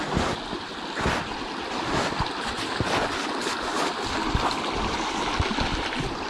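Small mountain stream running, a steady rushing, with scattered short knocks and crunches over it.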